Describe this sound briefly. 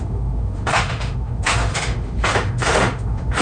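Small metal tools clicking and rattling as a toolbox is rummaged through by hand, a string of short irregular clicks over a low steady hum.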